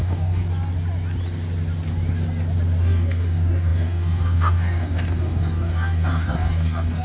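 Passers-by talking in snatches as they walk past, over a steady low mechanical hum like a running engine.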